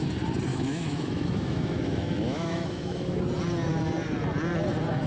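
Several youth mini motocross bikes racing, their small engines revving up and down in overlapping buzzy tones as they ride the jumps.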